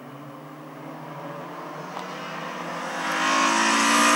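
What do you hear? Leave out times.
A race-prepared hatchback's engine is revved hard up a hill-climb course. Its pitch repeatedly climbs through the gears and drops back for the bends.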